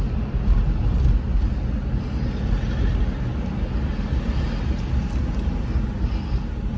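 Steady low rumble of a car in motion, heard from inside the cabin: engine and road noise.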